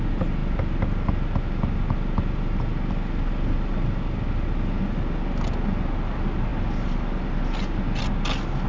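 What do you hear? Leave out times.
Truck engine and vacuum pump of a portable-toilet emptying tanker running steadily as a low drone.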